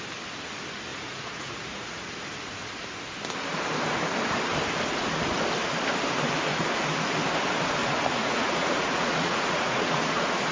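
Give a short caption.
Steady rush of running water from a woodland stream.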